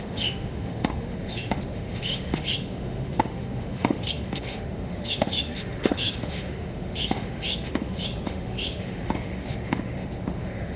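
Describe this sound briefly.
A tennis ball being hit with a racket against a practice hitting wall.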